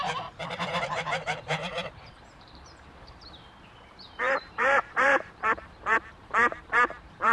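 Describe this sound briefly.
Mallard ducks quacking.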